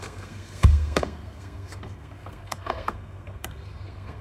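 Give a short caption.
Hard plastic parts of a children's ride-on toy car being handled and fitted: a long, irregular run of clicks and knocks.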